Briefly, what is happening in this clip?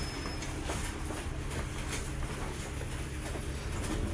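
A moving bus heard from inside: the engine drones steadily.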